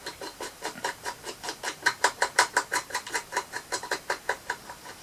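Wooden stick dabbing and spreading sticky epoxy resin over a small earring base: faint, rapid, regular ticks, about six a second, growing louder about one and a half seconds in.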